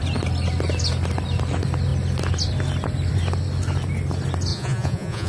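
Donkey walking on a dirt track, its hoof steps coming as soft irregular clops, while small birds chirp now and then over a steady low hum.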